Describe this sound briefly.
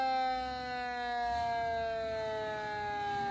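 1963 International Loadstar 1600 fire truck's siren winding down after being sounded: one long wail sliding slowly and steadily down in pitch.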